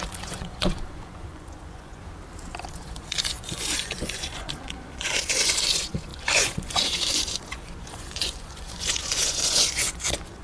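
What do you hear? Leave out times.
Raw beef liver's thin membrane being pulled and peeled away by hand: several short, soft tearing rustles.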